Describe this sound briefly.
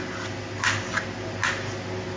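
Knife cutting mango into small pieces on a ceramic plate.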